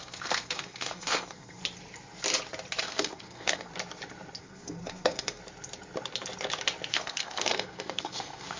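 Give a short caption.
Bathroom sink faucet running, its stream splashing into the basin with many sharp splashes.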